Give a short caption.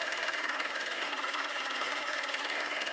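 Belt-driven two-cylinder piston air compressor running steadily, its pump turned by a 1.5 kW three-phase electric motor; the sound holds an even pitch and level with no stops or changes.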